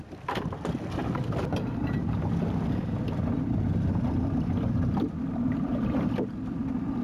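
A fishing boat's motor running steadily, a low drone, with a few light knocks.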